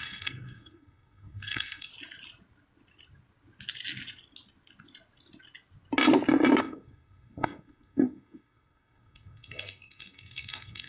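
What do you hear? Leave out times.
Plastic sweet wrappers crinkling and tearing under the fingers as a Centerfruit chewing gum packet is torn open and the gum pieces are unwrapped from their clear wrappers, in uneven bursts of crackling. A few louder thumps of handling come through.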